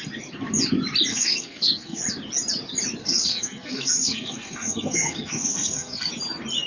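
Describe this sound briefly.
A chorus of small songbirds, house sparrows and house finches, chirping continuously: many short, high chirps and quick falling notes overlapping, with hardly a gap.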